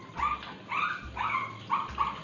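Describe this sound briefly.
A two-month-old Shih Tzu puppy crying out during its bath.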